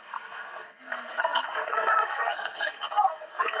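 Basketball TV broadcast audio: arena crowd noise with a commentator's voice, quiet for the first second, then growing much louder.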